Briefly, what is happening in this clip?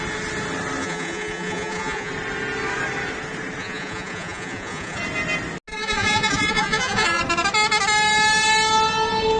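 Pakistani bus pressure horns (air horns) sounding over street traffic.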